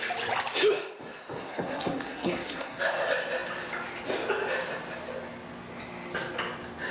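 Water running and churning in a hydrotherapy whirlpool tub, with a steady low hum from its turbine, while a man laughs.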